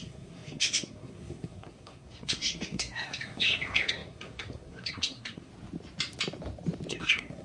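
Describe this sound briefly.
Shih Tzu puppy playing rough with plush toys on a fleece blanket.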